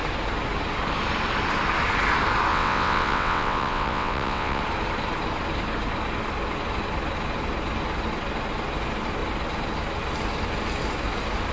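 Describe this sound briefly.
Bus terminal ambience: a steady low rumble of idling buses and traffic.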